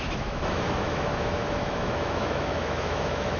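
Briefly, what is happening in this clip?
Sea rushing along a sailboat's hull with wind, over a steady low drone from the boat's engine as it motors in light conditions.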